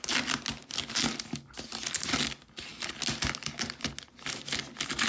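An inner cardboard box being cut and torn open: an irregular run of ripping, scraping and crinkling packaging noises.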